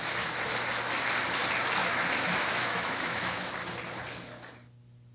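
A lecture-hall audience applauding, the clapping steady and then dropping away quickly near the end.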